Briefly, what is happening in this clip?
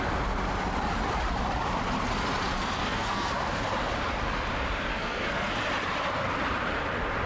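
Urban street traffic.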